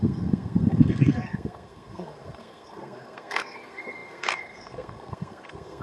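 Two sharp whistle calls from dholes (Indian wild dogs) about a second apart, a high steady whistle held between them. This is the contact whistle the pack uses to communicate. Faint bird chirps are heard around the calls.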